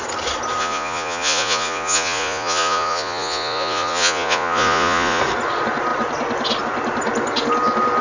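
Distant construction equipment's reversing alarm beeping about once a second, with birds chirping and calling over it. Two sharp falling chirps, one about one and a half seconds in and one near the end, are the loudest sounds.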